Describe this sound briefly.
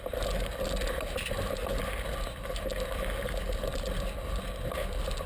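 Ride noise from a 2011 Torker DX mountain unicycle going downhill on a rocky dirt trail, picked up by a camera mounted on the unicycle: continuous rattling and scraping of the knobby tyre over dirt and rock, with frequent sharp knocks from bumps.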